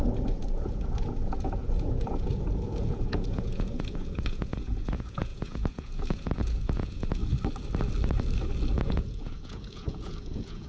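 Underwater sound picked up through a diving camera's housing: a low rush of water moving past as the freediver swims down, with scattered sharp clicks and ticks that come thickest in the second half. The rush eases off near the end.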